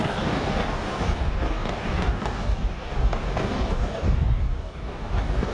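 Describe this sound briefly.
Steam train running past close by, its wheels on the rail joints and the locomotive's working adding up to a steady heavy noise.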